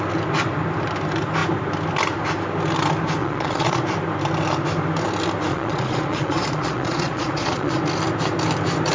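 Scissors cutting through a sheet of coloured paper: a long run of short snips, a few at first and then close together, over a faint steady hum.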